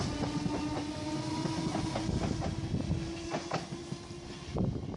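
Merseyrail Class 508 electric multiple unit pulling away from the platform. Its motor whine rises slowly as it accelerates, and its wheels click over the rail joints.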